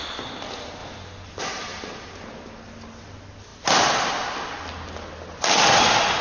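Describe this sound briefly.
Badminton rackets striking a shuttlecock in rallies.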